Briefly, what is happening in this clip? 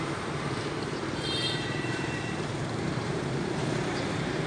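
Steady rumble of traffic and running engines.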